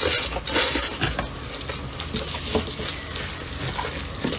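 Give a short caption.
Close-up eating sounds: chewing and smacking, with meat being torn from the bone by hands in crinkling disposable plastic gloves. Scattered clicks and crackles.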